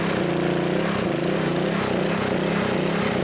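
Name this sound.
small engine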